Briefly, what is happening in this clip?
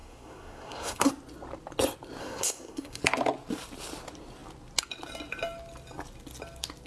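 Close-up eating sounds of raw crab.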